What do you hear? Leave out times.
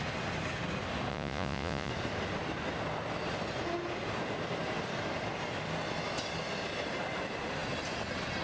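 Double-stack intermodal freight cars of a Norfolk Southern train rolling past at speed: a steady, loud rolling noise of steel wheels on the rail with clatter from the cars.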